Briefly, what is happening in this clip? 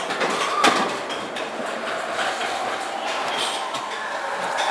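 Matterhorn Bobsleds roller-coaster car running along its track: a steady rolling rumble with short knocks.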